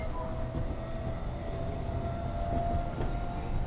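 JR East Joban Line commuter train heard from inside the car while running: a steady rumble of wheels on rails, with a thin whine that rises slightly in pitch.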